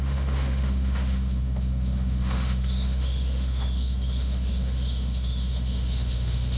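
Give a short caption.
A heavy diesel engine idling with a steady low drone. A small SUV crawls past over a rough dirt road.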